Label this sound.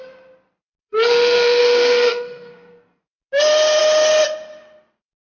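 train whistle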